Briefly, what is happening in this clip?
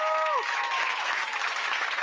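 Audience applauding steadily after a spoken-word performance.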